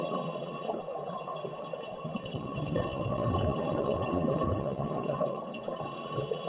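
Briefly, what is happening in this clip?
Scuba diver breathing through a regulator underwater.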